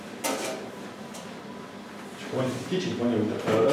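A brief handling noise about half a second in, then indistinct speech from about two and a half seconds in.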